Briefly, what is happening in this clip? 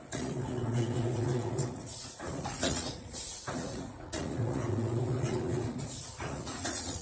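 CNC wire bending machine working through its automatic cycle.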